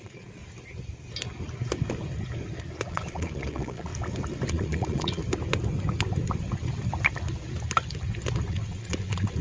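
Flour-coated chicken pieces going into hot oil, frying with a dense sizzle and crackle that starts about a second in and grows louder as more pieces are added.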